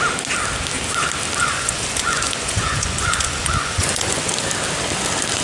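A bird calling faintly in a quick run of short, repeated calls, about two a second, that fades out a little past the middle. Now and then a wood fire cracks with a sharp pop, the loudest a moment after the start.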